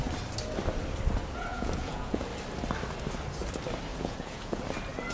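Footsteps clicking irregularly on stone paving, with passers-by talking faintly over a low street rumble.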